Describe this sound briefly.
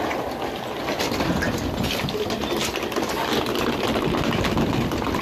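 Pomsky puppies scampering and playing on a wooden deck: paws pattering, with many scattered light clicks and taps of small plastic play balls being knocked about.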